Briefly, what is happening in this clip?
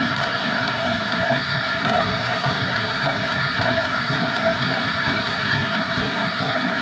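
3D printer running as it prints, its stepper motors giving a steady whine of several tones with a few brief louder blips.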